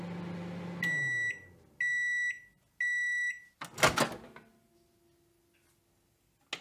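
Microwave oven humming as it runs, stopping about a second in. Then three half-second beeps, about a second apart, signal the end of the cooking cycle. A louder clatter of the door opening follows, and two short knocks come near the end.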